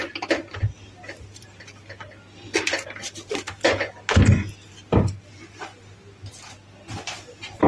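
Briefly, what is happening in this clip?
Light clicks and scattered knocks from a switched-off stick blender being handled over a glass bowl of cake batter, its head knocked against the bowl to shake off batter, with a faint steady low hum underneath.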